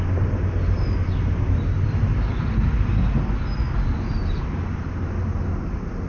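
Outdoor background: a steady low rumble with a few short, high bird chirps scattered through it.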